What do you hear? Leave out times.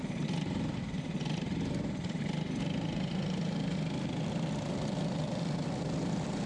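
Racing go-kart engines running at low, steady revs, the camera kart's own engine loudest, as the karts roll slowly around a dirt track.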